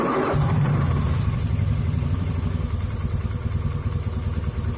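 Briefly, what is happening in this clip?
Carbureted Honda Beat scooter's single-cylinder engine being electric-started on a freshly fitted NGK spark plug: a short burst that fades.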